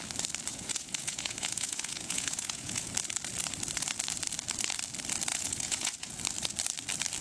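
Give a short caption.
Bonfire of freshly pruned olive branches burning in tall flames, the leafy twigs crackling densely and continuously.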